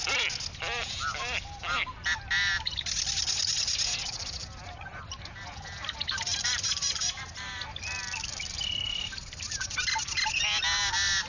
Bear River Migratory Bird Refuge at dawn
Corinne, UT, USA, 18 May 2010, 07:46